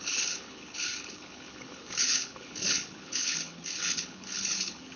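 Freshly sharpened Kobar Solingen straight razor scraping through lathered neck stubble in about eight short strokes, coming every half second or so in the second half. It shaves smoothly.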